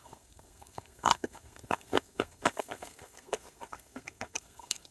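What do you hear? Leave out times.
A person chewing and crunching pieces of chalk mixed with clay paste, close to the microphone: crisp cracking bites that come in clusters, with quieter chewing between them.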